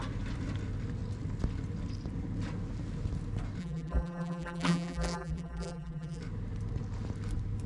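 Wood fire burning inside a sheet-metal stovepipe: a deliberately started chimney fire fed with sticks dropped in through the top. It gives a steady low rumble with a few sharp pops and knocks.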